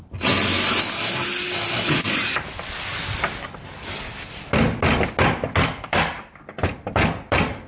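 A couple of seconds of loud scraping noise, then a hammer striking a metal cable fitting into the wooden plow board: about a dozen sharp blows, two to three a second, through the second half.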